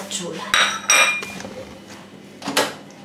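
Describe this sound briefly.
China teacup and saucer clinking together as they are handled.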